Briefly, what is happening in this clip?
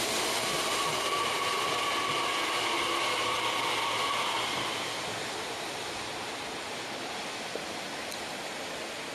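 Nishitetsu 3000 series electric train pulling into a station platform.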